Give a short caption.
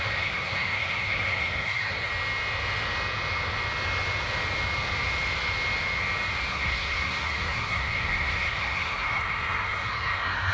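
Boeing E-3A Sentry's Pratt & Whitney TF33 turbofans running with a steady high whine over a low rumble.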